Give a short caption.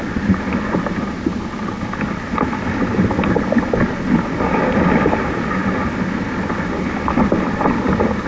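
Kayak moving through water: water swishing and lapping along the hull.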